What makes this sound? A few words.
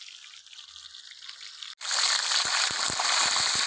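mortar and pestle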